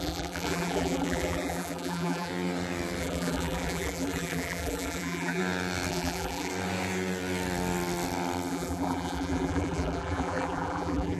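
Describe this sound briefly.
Several racing motorcycle engines revving as the bikes lap an oval, with pitch rising and falling as they accelerate, back off and pass.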